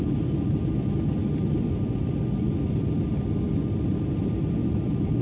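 Cabin noise inside a Boeing 777-200ER climbing out after takeoff: the loud, steady rush of the engines at climb power and the airflow over the fuselage, deep and even, with a thin steady whine above it.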